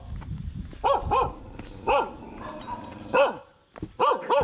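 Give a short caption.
A dog barking.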